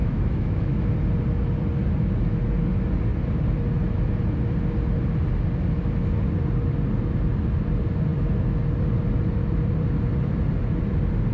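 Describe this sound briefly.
Airbus A320 cabin noise heard from a window seat on approach with the aircraft configured for landing: a steady low rumble of the CFM56 engines and rushing air, with a constant mid-pitched hum running through it.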